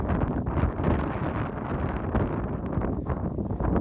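Wind buffeting the phone's microphone in a steady low rumble.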